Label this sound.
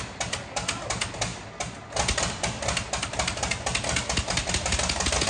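diesel engine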